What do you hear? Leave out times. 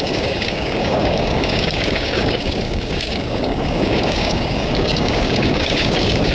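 Mountain bike riding fast over a rocky dirt trail: tyres rolling over dirt and stones, the bike clattering over bumps, and wind buffeting the microphone.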